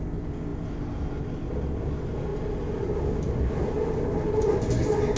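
Bangkok BTS Skytrain carriage running on the elevated track, heard from inside: a steady rumble with a whine that grows louder over the second half, and a few short sharp clicks near the end.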